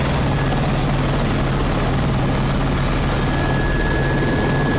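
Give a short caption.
Helicopter's turbine engine and rotor running steadily on the ground, heard from inside the cabin: a constant drone with a thin steady high whine over it.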